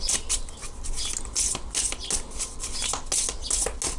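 Tarot cards being shuffled and handled: a string of irregular crisp snaps and papery rustles.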